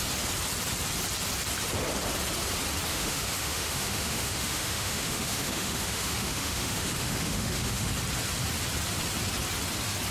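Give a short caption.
Heavy downpour with thunder.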